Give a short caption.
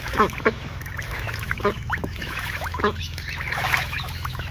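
White domestic ducks bathing in a plastic kiddie pool: water sloshing, with many short splashes as they dunk their heads and flap, and occasional quacks.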